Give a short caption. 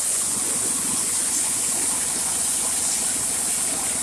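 Caterpillar 3306 10.5-litre turbocharged six-cylinder diesel engine running steadily on a test stand.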